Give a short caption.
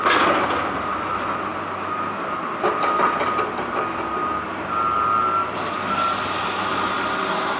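Heavy construction machines, excavators among them, running on a demolition site, with a backup alarm beeping on and off. Several loud bangs cut through.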